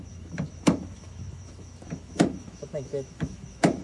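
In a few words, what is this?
door latch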